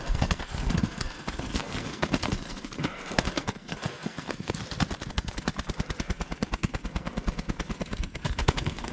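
Footsteps scuffing through dry leaf litter, then from about three seconds in, a rapid, even patter of about eight beats a second that runs on: a slingshot-shot spruce grouse beating its wings against the leaves in its death flutter.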